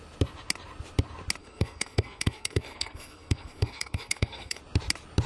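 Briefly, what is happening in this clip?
Stylus tip clicking and tapping on a tablet screen while handwriting.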